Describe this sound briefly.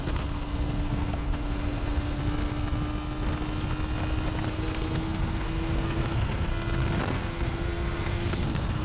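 Honda CBR600RR sport bike's inline-four engine, heard from the rider's seat.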